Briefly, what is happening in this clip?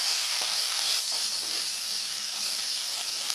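Okra pieces sizzling steadily as they fry in hot mustard oil in a metal kadai. A wooden spatula gives a few light scrapes and taps against the pan as they are stirred.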